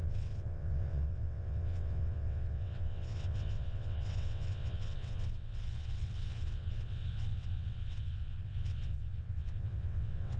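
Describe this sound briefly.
Car driving on an open asphalt road: a steady low rumble of road and wind noise over the engine's hum.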